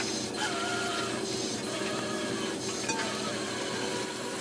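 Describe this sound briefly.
Fishing-boat machinery running with a steady hum as a gillnet with floats is hauled aboard, the net scraping and rubbing over the boat's side.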